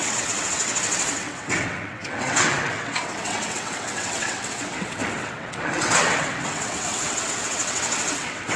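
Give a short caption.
Chain link fence weaving machine running.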